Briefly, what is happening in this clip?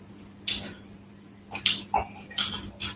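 Close-up eating sounds: a man chewing a mouthful of rice, with irregular wet lip smacks and mouth clicks and occasional spoon clinks against a glass bowl.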